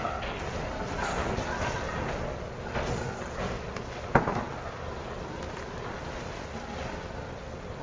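A large knife chopping down through a whole chicken onto a plastic cutting board: one sharp chop about four seconds in, and a lighter knock near the end, over steady background noise.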